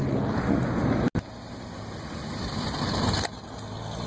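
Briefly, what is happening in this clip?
Dodge Viper V10 engines accelerating past one after another, each revving up with rising pitch as it shifts through the gears.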